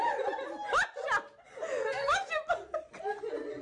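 Women laughing and chattering together, with short bursts of laughter about a second in.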